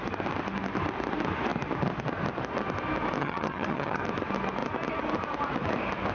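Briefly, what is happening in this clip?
Fireworks display at full intensity: a dense, unbroken barrage of bangs and crackling from many shells bursting at once.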